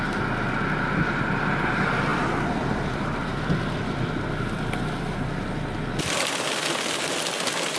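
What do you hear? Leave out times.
Wind moving through a wheat field.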